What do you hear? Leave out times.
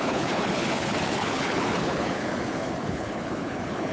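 Ocean surf breaking and washing up on a sandy beach, a steady rush that swells and eases as each wave comes in.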